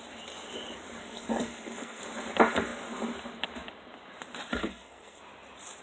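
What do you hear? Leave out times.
Handling noise from the camera being set down and adjusted on a hard surface: a handful of knocks and scrapes.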